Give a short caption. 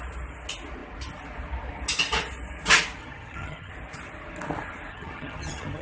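Stainless-steel kitchen fittings being handled: a series of sharp metal knocks and clicks as steel counter lids and doors are opened and closed.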